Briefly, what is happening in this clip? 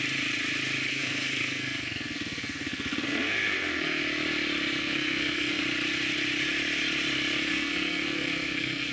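Enduro dirt bike engine running and revving under load as it rides through a shallow river.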